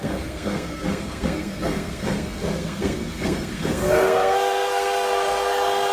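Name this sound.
steam locomotive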